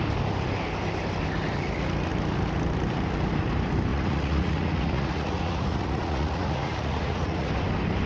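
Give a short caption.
Racing go-kart engine running at race pace, a loud steady drone under a dense rush of noise. The engine note shifts up and down a little as it goes.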